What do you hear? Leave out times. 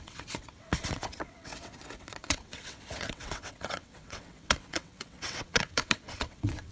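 Scissors snipping through paper in many short, irregular cuts, trimming the edge of a collaged book-page card.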